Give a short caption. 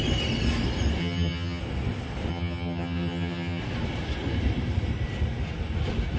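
Trenitalia Intercity passenger train running along the station track.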